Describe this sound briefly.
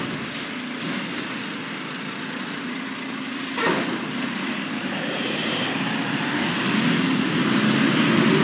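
Automated side-loading garbage truck running in the street.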